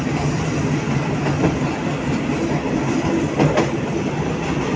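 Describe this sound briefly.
Passenger train running along the track, heard from aboard: a steady rumble of wheels on rail with a clickety-clack of rail joints.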